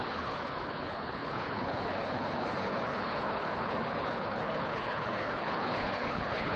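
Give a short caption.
Road traffic passing steadily.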